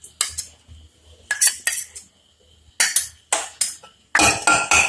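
Metal utensils clinking and scraping: a spoon knocking butter out of a glass into a non-stick pan, then a steel ladle tapping and scraping in the pan. The knocks come in short groups with gaps between, the loudest group near the end.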